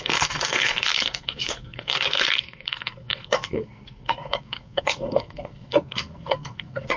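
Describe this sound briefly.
Stiff clear plastic blister packaging crunching and crackling as it is cut open with a blade to free a Pokémon mini tin.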